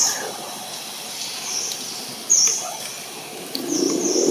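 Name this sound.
animal calls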